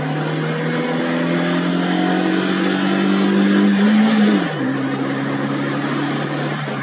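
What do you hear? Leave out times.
Tofaş Doğan SLX's four-cylinder petrol engine heard from inside the cabin, pulling under acceleration.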